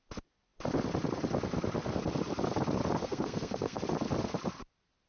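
Piper J3 Cub's Continental A-65 four-cylinder engine running at low power, a rapid pulsing that cuts in about half a second in and cuts off abruptly about four seconds later, with a short blip of the same sound just before it.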